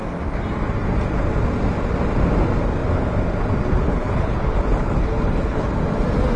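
Steady riding noise from a BMW G310 GS single-cylinder motorcycle cruising at speed on an open road: rough wind rush over the engine and tyre noise, without change.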